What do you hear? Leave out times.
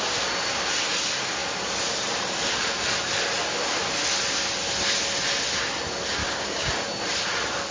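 Mitsubishi Jet Towel Smart hand dryer blowing: a loud rush of air with a high whine that comes up to speed at once.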